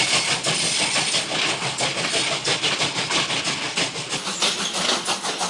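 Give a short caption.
Steam train running.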